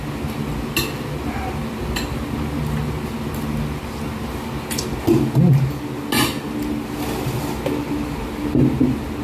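Scattered sharp clinks and clicks of a dinner plate and crab shell as cooked crab is picked apart by hand, about five of them, the loudest a little past the middle, with a couple of brief low mouth sounds from the eater. A faint steady low hum lies underneath.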